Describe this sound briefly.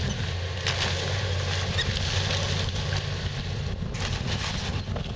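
Komatsu PC360LC hydraulic excavator's diesel engine running steadily under load, with irregular crunching and cracking of wooden framing and debris as the bucket breaks into the building.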